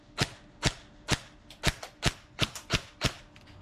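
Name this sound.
airsoft gun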